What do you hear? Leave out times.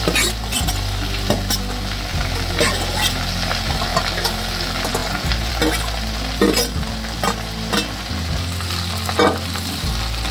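Chopped okra hitting hot oil in a kadhai and frying.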